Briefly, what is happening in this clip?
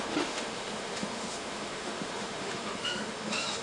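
Kittens mewing.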